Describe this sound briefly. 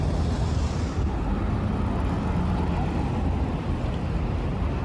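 City street traffic: a steady low rumble of cars on the road.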